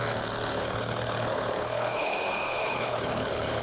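Electric power saw switched on suddenly and run steadily, cutting into timber with a whine that wavers slightly in pitch.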